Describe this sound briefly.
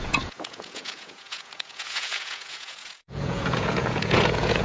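Tent fabric rustling and crinkling as it is folded up, with scattered small clicks and crackles.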